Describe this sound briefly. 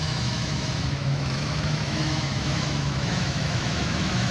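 Several 50–90cc youth ATVs running together around a dirt track, a continuous engine drone whose pitch wavers a little as the quads pass.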